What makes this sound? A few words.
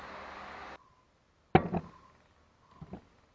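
pouring liquid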